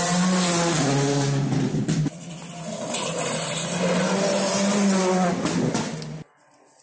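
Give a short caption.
Rally car engine running at high revs as the car comes along the stage and passes at speed.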